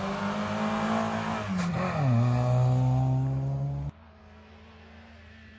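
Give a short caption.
Renault Mégane Coupé rally car launching hard from a stage start, its engine revving higher and higher.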